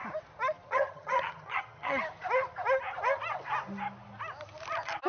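Hunting dogs barking and yelping in a rapid, excited run, four or five short yelps a second, with more than one dog calling at once.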